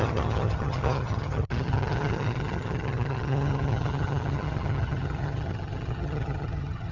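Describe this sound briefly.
Farm tractor diesel engines running, with many short clattering rattles as tractors pull trolleys past.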